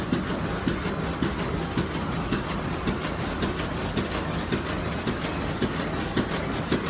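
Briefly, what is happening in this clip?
Air cushion film machine running, a steady mechanical whir with a regular clicking beat as it inflates and seals the film into air pillows.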